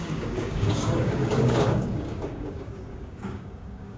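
Schindler passenger lift's doors sliding shut with a rumbling slide that swells to its loudest about two seconds in, then fades, with a light knock near the end as they close. No chime sounds.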